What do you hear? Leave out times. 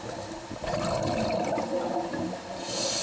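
Scuba diver breathing through an open-circuit regulator.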